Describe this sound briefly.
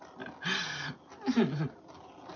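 A woman laughing in three short, breathy bursts with a wavering pitch.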